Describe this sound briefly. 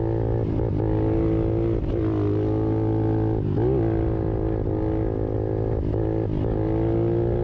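Honda CRF50's small single-cylinder four-stroke engine pulling the bike along at a nearly steady pitch, heard from on the bike.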